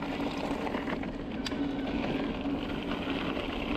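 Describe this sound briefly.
Mountain bike ridden along a rough off-road trail: steady rolling noise from the tyres on the ground, with a steady low hum and scattered clicks and rattles from the bike and its loaded bags.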